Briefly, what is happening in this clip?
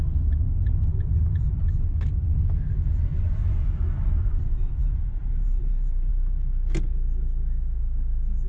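Car driving, heard from inside the cabin: a steady low rumble of engine and road noise, with scattered sharp clicks and knocks.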